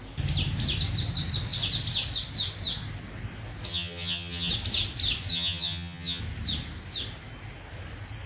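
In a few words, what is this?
bird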